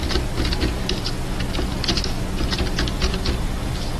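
Typing on a computer keyboard: a run of quick, irregular key clicks as a short line of text is typed in.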